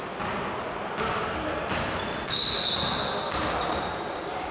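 A basketball bouncing on a wooden gym floor several times, with short high squeaks of sneakers on the hardwood, loudest about halfway through and near the end. Players' voices call out underneath.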